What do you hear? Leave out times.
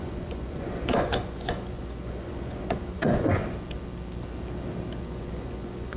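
Hand tools clanking on the front wheel hub and axle nut of a car.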